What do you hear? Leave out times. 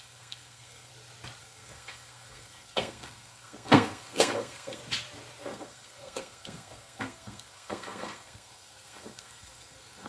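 Oil crackling and popping around eggplant and chicken balls frying in a saucepan, broken by a few louder clatters of metal kitchen tongs and utensils.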